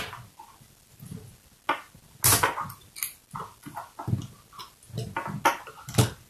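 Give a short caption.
Plastic K'nex rods and connectors snapping and clicking together as a model is assembled by hand.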